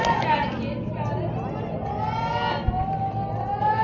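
Distant voices of players and spectators at a softball field, calling out and chattering, with a few long drawn-out calls. A single faint low bump comes near three seconds in.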